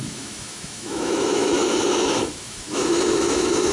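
A woman's slow, deep breaths, faint: one breath starting about a second in and a second one starting near the three-second mark, with a short pause between them.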